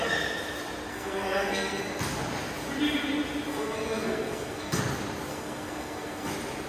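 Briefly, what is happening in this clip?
A basketball bouncing and thudding on an indoor court floor, in irregular strikes through the whole stretch, with echo from the hall.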